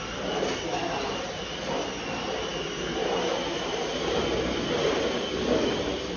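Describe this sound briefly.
Stick vacuum cleaner running with a steady high whine over a rushing suction noise that swells and eases as it is worked across the floor.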